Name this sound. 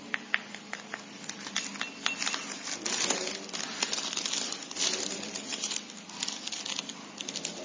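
crinkling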